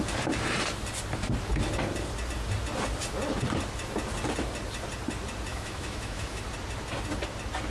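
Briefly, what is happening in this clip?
Cat purring, a low steady hum.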